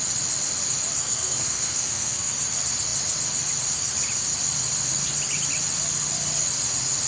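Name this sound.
insects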